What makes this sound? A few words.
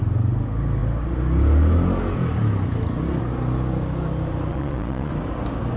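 vehicle engine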